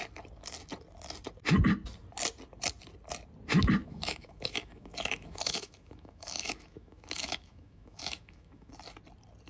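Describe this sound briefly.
Crunchy chewing and biting sounds matched to a goldfish eating food pellets.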